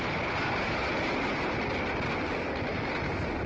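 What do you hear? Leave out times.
Fireworks packed inside a burning Dussehra effigy going off together: one dense, steady roar of crackling and rushing noise, with no single bang standing out.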